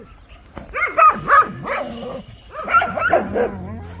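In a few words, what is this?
dog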